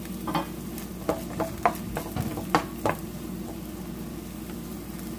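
Chopped onion sizzling in oil in a frying pan, with a utensil clicking against the pan as it is stirred, several clicks in the first three seconds.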